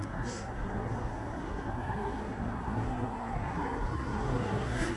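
Steady wind rumble on the microphone mixed with road traffic noise from the highway bridge alongside.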